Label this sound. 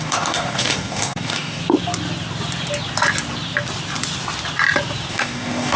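cooking pot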